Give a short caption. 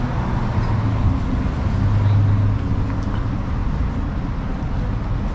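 City street traffic: cars and buses running past in a steady low rumble.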